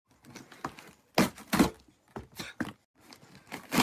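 Paper and cardboard packaging being bitten and torn off a heavy box with the teeth: several sharp ripping, crunching tears in a row, one of the loudest near the end.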